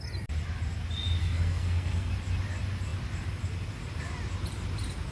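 Open-air park ambience: a steady low rumble with scattered faint bird chirps, and one brief high whistle about a second in.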